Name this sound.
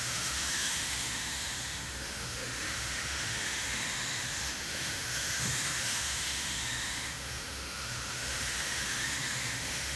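RC car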